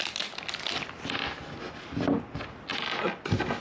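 Handling noise in irregular bursts: crinkling of plastic packaging and light knocks as a plastic 4G roof antenna, its cables and small parts are handled on a wooden worktable.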